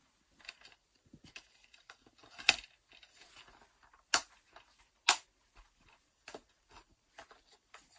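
Plastic DVD cases being handled, with scattered clicks and rattles and three sharp snaps in the middle of the stretch.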